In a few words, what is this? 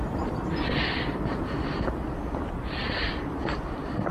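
breathing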